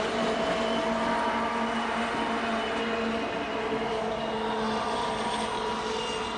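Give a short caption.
Santa Fe diesel freight train passing close by.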